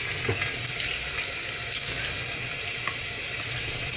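A kitchen faucet is turned on and water runs in a steady stream into the sink basin, with a few light clicks and knocks as things are handled under it.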